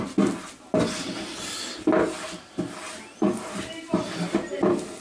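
Hands and a flat applicator pressing and rubbing vinyl lettering onto a metal toolbox: a run of about eight short knocks and rubs against the box.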